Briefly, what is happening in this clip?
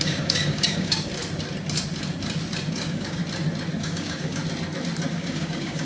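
Homemade magnet crank-engine prototype running, driven by a small electric motor and carrying a heavy stacked steel flywheel.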